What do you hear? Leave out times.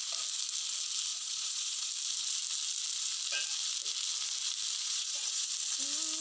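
Chicken pieces sizzling on a hot ridged grill pan: a steady frying hiss.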